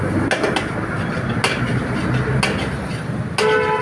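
Metal ladle clanking against a steel wok as chow mein is tossed and stir-fried over a gas burner, with a steady hiss underneath. Several sharp clanks come about a second apart.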